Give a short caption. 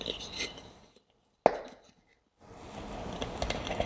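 Hands working a chocolate chiffon cake out of an aluminium tube pan: soft rubbing and pressing at the sponge with small light knocks of the metal pan.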